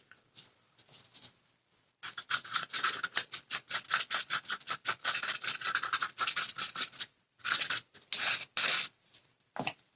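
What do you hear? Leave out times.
Stick scraping and clicking inside a cup while stirring white tint into resin, a rapid scratchy rattle in three spells.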